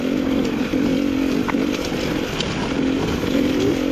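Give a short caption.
Motorcycle engine under ride.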